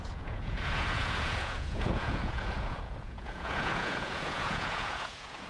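Skis carving and scraping on groomed snow at speed, the hiss swelling twice, under wind rumbling on the camera's microphone.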